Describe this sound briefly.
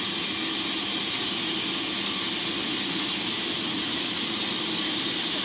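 Large vertical band sawmill running and cutting through a log: a steady, high-pitched whine from the blade, holding on without a break.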